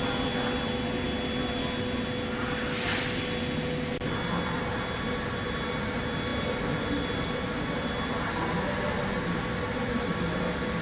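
Steady factory-floor machinery noise with a faint constant hum and whine, a brief hissing swell about two and a half seconds in, and louder noise near the end.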